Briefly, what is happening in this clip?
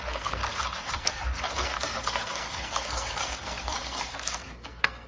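Batter of eggs, sugar and oil being beaten by hand with a whisk in a bowl.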